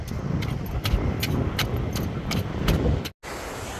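A blade scraping the large scales off a parrotfish, one crisp scrape about three times a second, over a low rumble of wind on the microphone. The scraping breaks off about three seconds in.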